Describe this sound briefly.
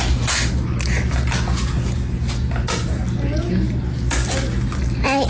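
A small child chewing a slice of cheese pizza, with a few short wet clicks and smacks from her mouth over a steady low room hum.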